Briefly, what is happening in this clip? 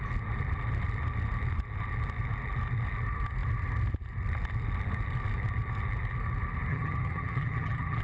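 Loud, steady wind rumble on the microphone of an action camera mounted on a moving road bike.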